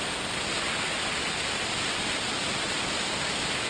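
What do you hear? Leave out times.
Steady loud rush of airflow over a GoPro mounted on a Skywalker X5 flying wing in flight: an even roar with no clear motor tone.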